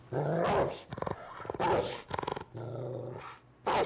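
A dog snarling and growling in several loud bursts.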